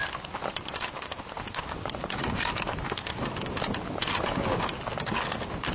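Running footsteps through woodland undergrowth: leaves, twigs and brush crunching and snapping underfoot in a quick, irregular run of sharp crackles.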